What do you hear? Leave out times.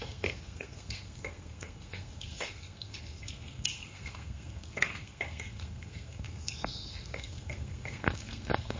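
Two kittens eating cooked rice from a steel plate: faint, irregular chewing and lapping with small clicks.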